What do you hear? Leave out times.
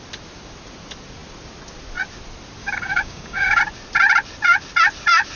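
Glass friction pot call scraped with a wooden striker, calling a run of hen-turkey yelps.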